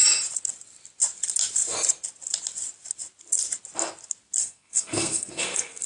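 Slime being kneaded and pressed by hands: irregular crisp crackles, clicks and wet squelches, with a longer, deeper squelch about five seconds in.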